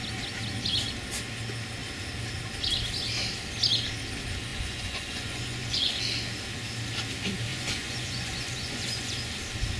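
Scattered short, high bird chirps every second or two over faint outdoor background noise with a low steady hum.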